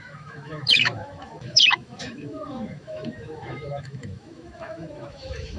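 Two short, sharp budgerigar chirps about a second apart, each falling in pitch, over a faint background murmur.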